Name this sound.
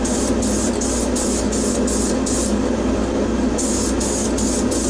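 spray can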